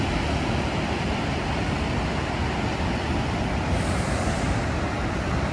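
Surf washing over rocky ledges on the Atlantic shore, with wind buffeting the microphone in a steady low rumble.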